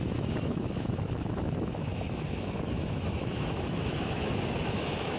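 Rough sea surf breaking and washing up a pebble beach in a storm, with wind buffeting the microphone as a steady low rumble.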